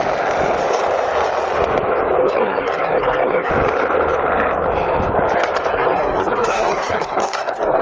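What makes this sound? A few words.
skateboard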